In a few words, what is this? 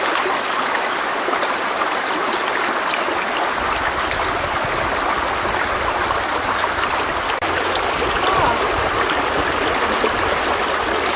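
river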